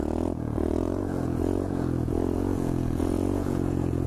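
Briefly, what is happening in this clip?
SSR 125cc pit bike's single-cylinder four-stroke engine pulling under throttle through a wheelie, the revs wavering up and down as the throttle is worked to hold the front wheel up.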